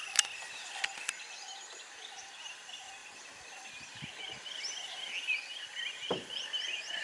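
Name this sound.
birds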